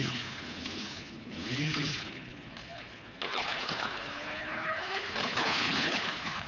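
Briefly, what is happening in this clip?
Two-stroke chainsaw engine running low and uneven.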